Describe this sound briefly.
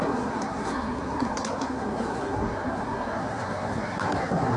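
A few soft knocks and scuffs from a cat playing with a catnip sack on a fabric ottoman, over a steady low background hum.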